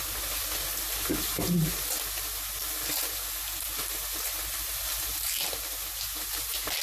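Steaks and sausages sizzling in a frying pan: a steady hiss with occasional sharp crackles.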